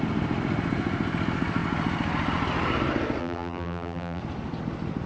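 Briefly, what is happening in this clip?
Tractor engine running steadily, its pitch swelling up and falling back several times as it is revved.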